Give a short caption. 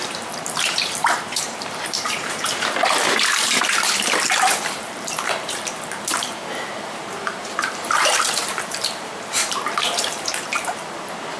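A dog's paws splashing as it wades around in shallow water in an inflatable paddling pool: irregular sloshes and splashes, some louder than others, with no steady rhythm.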